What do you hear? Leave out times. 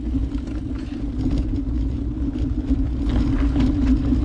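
Mountain bike riding down a dirt singletrack, heard from the bike: a steady rumble of wind and tyres on the trail under a constant buzzing hum, with many small rattles and knocks from the bike over roots and rocks.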